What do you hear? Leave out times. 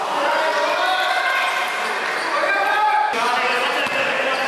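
A basketball being dribbled on a wooden gym floor during play in a large indoor hall, with players' voices calling out over it.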